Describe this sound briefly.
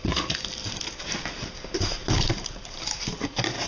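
Cardboard shipping boxes being handled and worked open: irregular scraping, crinkling and tearing of cardboard and packing tape.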